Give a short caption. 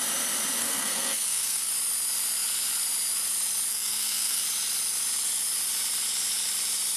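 3/8 inch wet sandblaster on a 9-horsepower pressure washer blasting sand-laden water at high pressure against a rusty cast-iron brake drum: a loud, steady hiss of spray.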